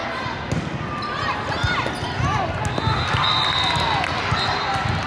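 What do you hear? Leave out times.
Busy indoor volleyball hall: many overlapping voices from players and spectators, with sharp thumps of volleyballs being hit and bouncing on the court.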